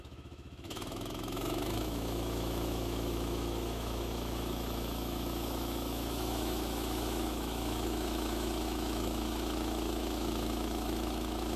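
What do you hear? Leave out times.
Gas engine of a Woodland Mills HM126 bandsaw mill (14 hp option) running at low speed.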